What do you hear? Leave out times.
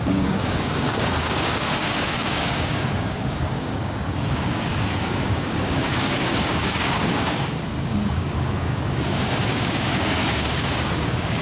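Sea waves breaking and washing up a sandy beach.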